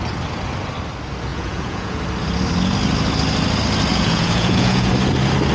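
A car driving in city traffic, with a low rumble of wind buffeting the microphone. About two and a half seconds in, a vehicle engine's hum comes up and holds for a couple of seconds.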